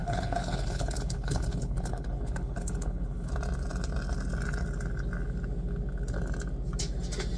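A spoon stirring coffee grounds and water in a glass French press, with faint scraping and light ticks against the glass, over a steady low hum.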